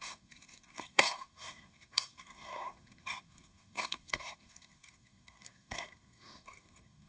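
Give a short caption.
Scissors snipping paper in faint, short cuts at uneven intervals, fussy-cutting around a printed image.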